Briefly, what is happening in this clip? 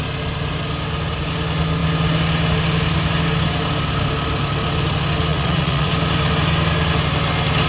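Rice combine harvester's engine running steadily under load.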